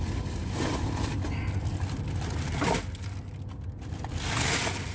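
Plastic grocery bags rustling and crinkling as they are handled and loaded, with one sharp knock about three seconds in, and a louder swell of rustling near the end.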